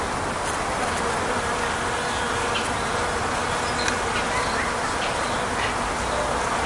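Bees buzzing as they forage among the blossoms of a flowering palo verde tree: a faint, steady hum.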